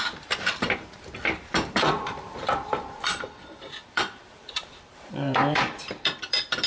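Heavy steel press-die tooling clanking and clinking in a series of sharp knocks as the top die is pried loose with a small crowbar and lifted off the freshly formed steel plate.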